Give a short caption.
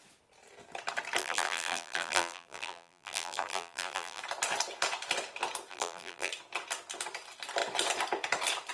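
Hard plastic clattering, clicking and crinkling as a Bakugan toy and its packaging are handled.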